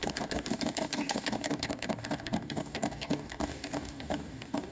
Sound effects > Objects / House appliances
GAMECas-Samsung Galaxy Smartphone, CU Spin To Win Wheel Nicholas Judy TDC
A spin to win wheel. Recorded at Shoe Carnival.